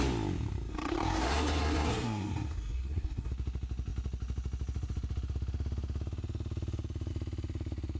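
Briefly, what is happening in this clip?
Honda CB 300R's air-cooled single-cylinder engine idling through an aftermarket sport exhaust, just after starting.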